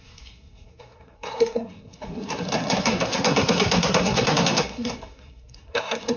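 Domestic sewing machine stitching a seam through fabric and quilt batting: it starts about a second in, runs at speed with a fast, even needle rattle and a steady hum for a few seconds, then stops. Softer fabric-handling sounds follow.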